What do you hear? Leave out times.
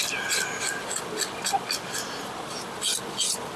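Small serrated knife scraping the scales off a black sea bass on a plastic cutting board.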